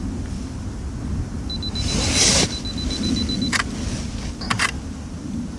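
Canon R5 camera on a tripod: a short high beep, then about two seconds of rapid self-timer beeping that ends in a shutter click. Two more quick shutter clicks follow about a second later.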